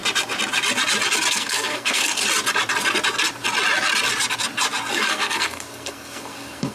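The nozzle of a fine-tip liquid glue bottle scratching and rubbing across the back of a paper cut-out as glue is spread on it: a quick run of dry, scratchy strokes for about six seconds. One light knock near the end.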